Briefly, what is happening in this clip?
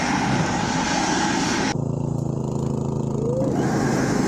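Gas two-stage snowblower engines running steadily under load while blowing deep snow.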